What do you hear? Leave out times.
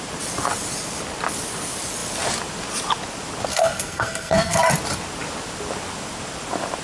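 Camp cookware clinking and knocking: a utensil and pots handled on a camp table. The short clinks come scattered.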